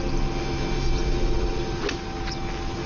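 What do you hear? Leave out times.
Two golf shots, each a sharp click of an iron striking the ball off fairway turf.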